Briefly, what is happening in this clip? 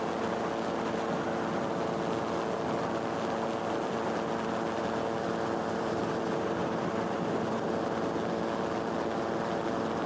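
Steady drone of an aircraft's engine and propeller heard from on board, several held tones over a broad rushing noise, unchanging throughout.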